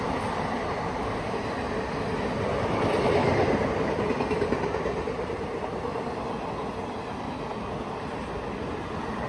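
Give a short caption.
Blue ICF passenger coaches of an Indian Railways express train rolling past along a station platform, with a steady noise of wheels running on the rails. The noise swells and eases as the coaches go by.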